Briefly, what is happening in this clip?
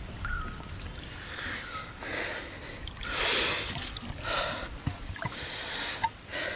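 Pool water splashing and sloshing close by as a person swims, in irregular surges.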